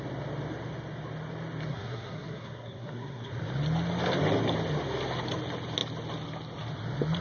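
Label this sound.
jeep engine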